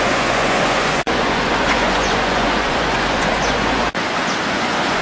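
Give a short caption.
Steady rushing water noise, with a few faint short high chirps now and then.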